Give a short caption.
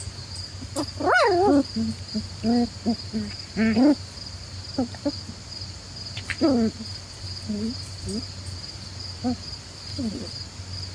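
Shetland sheepdog puppies vocalising as they play-wrestle.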